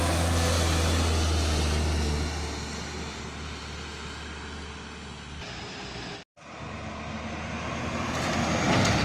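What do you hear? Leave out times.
Diesel truck engines labouring up a steep climb, passing one after another; the drone swells as each truck comes close and fades as it goes.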